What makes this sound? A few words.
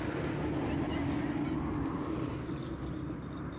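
cat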